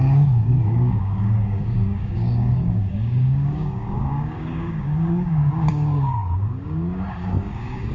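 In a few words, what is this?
car engine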